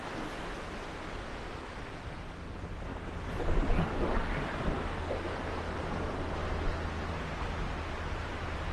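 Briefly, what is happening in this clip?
A steady high-pitched insect chorus over a low rumble.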